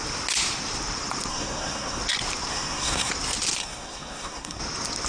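Wood fire under a bamboo grilling rack giving a few sharp pops and snaps, the loudest about half a second in, over a steady high drone of insects.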